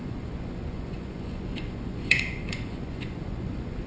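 Steel parts of an Armsan A612 shotgun clicking together during reassembly. There are a few light clicks and one sharp metallic clack with a brief ring about two seconds in.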